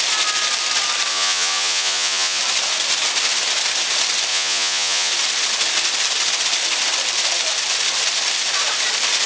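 Artificial waterfall: a thin column of water falling from a height into a shallow pool, splashing with a steady, even hiss.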